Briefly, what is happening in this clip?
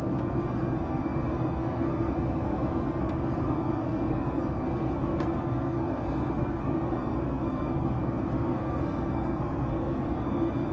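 Boeing 737 MAX 9's CFM LEAP-1B turbofan engines heard inside the passenger cabin during the climb after takeoff: a steady, unbroken drone with faint high whines from the fans.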